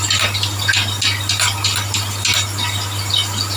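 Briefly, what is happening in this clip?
A cat's claws tapping and scratching against aquarium glass as it paws at the fish.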